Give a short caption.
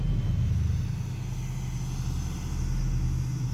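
Diesel engine of a large Hitachi amphibious excavator running steadily with a deep, even rumble.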